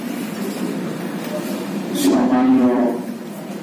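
A man's voice through a hall microphone, drawing out one long low syllable about two seconds in, over a steady background hum of the room.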